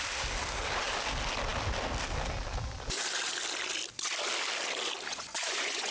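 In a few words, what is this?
rice pouring, knife chopping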